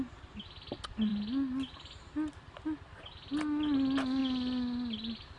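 A woman's closed-mouth 'mmm' hums of relish while savouring food: several short ones, then one long held hum about two-thirds of the way through, with a few lip-smacking clicks. Insects buzz in pulses in the background.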